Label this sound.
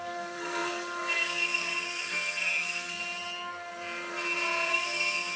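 CNC router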